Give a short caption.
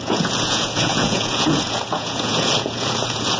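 Thin plastic packaging bag crinkling and rustling as it is handled and pulled off a boxed appliance, along with cardboard packing being shuffled: a continuous crackle with scattered sharper crackles.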